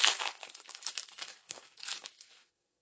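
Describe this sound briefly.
A Final Fantasy TCG booster pack's wrapper being torn open and crinkled by hand.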